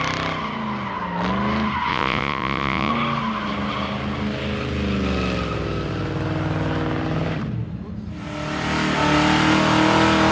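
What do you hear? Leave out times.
A car doing donuts: the engine revs rise and fall over and over while the rear tyres squeal and slide.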